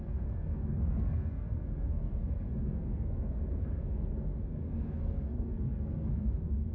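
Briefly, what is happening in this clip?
Steady low rumble of wind on the microphone of a camera riding on a moving bicycle, with road noise underneath.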